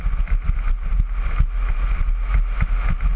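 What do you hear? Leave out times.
Wind buffeting the camera microphone as a downhill trike rolls fast down an asphalt road, with the rumble of its wheels on the pavement.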